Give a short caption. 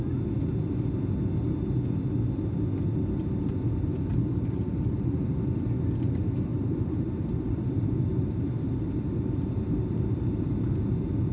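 Steady low roar of a Boeing 757-200's engines and rushing air, heard from inside the passenger cabin, with a faint steady hum above it.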